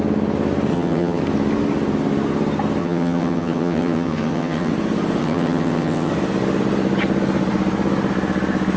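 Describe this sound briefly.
Street traffic.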